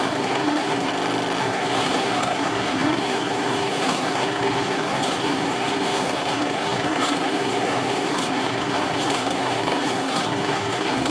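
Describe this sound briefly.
16mm film projector running with a steady mechanical clatter from its film-advance mechanism.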